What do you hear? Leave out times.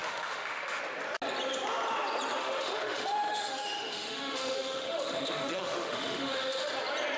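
A basketball bouncing on a hardwood gym floor during game play, with crowd and player voices and echo from the large hall.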